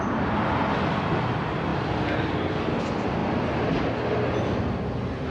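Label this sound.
workshop ambience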